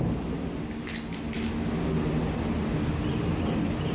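Hand tools and small wire parts being handled during wire stripping and crimp-terminal fitting: a dull thump or two, then four quick sharp clicks about a second in. A steady low hum runs underneath.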